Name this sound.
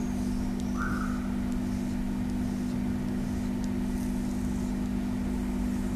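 massage scraper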